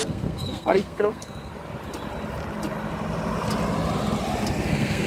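A TV-static glitch transition effect: a burst of hiss with a steady beep, lasting under a second. Then a motorcycle engine idles steadily, growing slightly louder toward the end.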